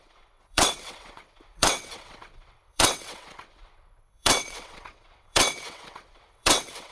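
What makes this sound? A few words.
gunshot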